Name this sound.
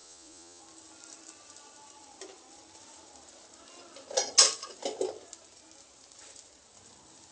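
spatula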